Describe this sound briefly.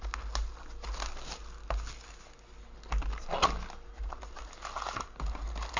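Foil-wrapped hockey card packs crinkling and rustling as they are handled and taken out of a cardboard hobby box, with scattered light knocks of cardboard and hands.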